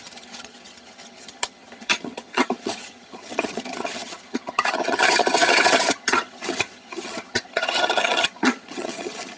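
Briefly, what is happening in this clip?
Paper towel wiped and scrubbed hard around a stainless steel sink's drain opening with rubbing alcohol, cleaning off old plumber's putty residue. Scattered light taps and knocks.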